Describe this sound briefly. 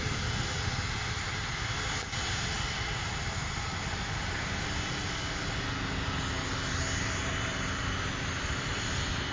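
Steady jet engine noise from airliners on the airfield.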